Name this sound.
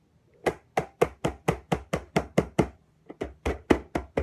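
colored pencil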